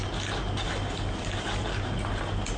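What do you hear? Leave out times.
A child biting and chewing a crispy-coated fried chicken drumstick: quiet, irregular crunching of the batter.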